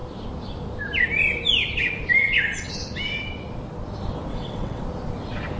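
Birds chirping, a run of quick rising and falling chirps in the first few seconds, then sparser ones, over a faint steady outdoor hiss and a low hum.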